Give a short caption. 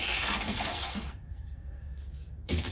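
Metal sheet trays sliding onto the stainless-steel rack runners of a combi oven as it is loaded with chicken.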